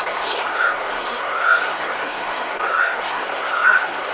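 Nature ambience: a steady rush of running water, with a bird repeating a short rising whistle four times, about once a second, and fainter high chirps.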